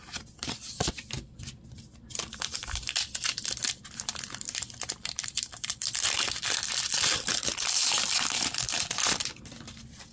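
A foil Pokémon booster pack wrapper crinkling and being torn open by hand. Scattered crackles come first, then a dense, loud stretch of crinkling and tearing through the second half that stops just before the end.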